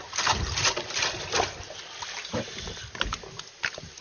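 Irregular splashing and slapping of sea water against the side of a small fishing boat, a run of short uneven splashes and low knocks that is busiest in the first second and a half.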